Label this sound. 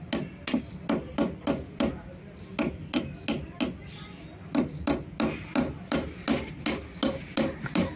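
hammer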